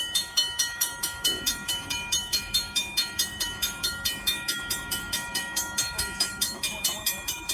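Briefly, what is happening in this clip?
Covered hopper cars of a slow freight train rolling past.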